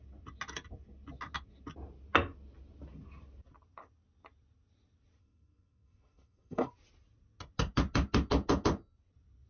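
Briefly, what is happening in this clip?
Knocks and taps on wood and metal.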